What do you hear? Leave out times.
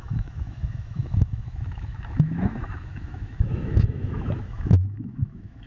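Underwater sound heard through a camera's waterproof housing: a muffled, fluctuating low rumble of moving water, broken by a few sharp clicks.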